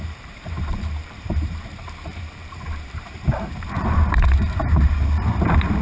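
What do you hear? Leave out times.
Whitewater rushing and splashing against a canoe's bow, picked up by a camera low on the deck. There is a deep, uneven rumble of water and buffeting, with a few sharp knocks.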